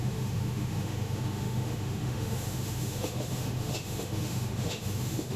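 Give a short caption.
Gas wok burner running with a steady low roar while a metal ladle scrapes and clatters against the iron wok as rice noodles are stir-fried, hissing in the hot pan.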